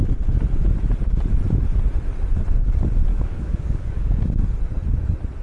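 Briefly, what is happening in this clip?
Wind buffeting the microphone: a loud, gusting low rumble that swells and eases unevenly.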